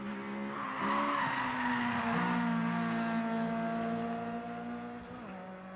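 Honda Civic EK race car passing at speed with its engine revving high and loud. A rush of noise comes as it goes by closest, then the engine note drops and steps down again about five and a half seconds in as the car pulls away.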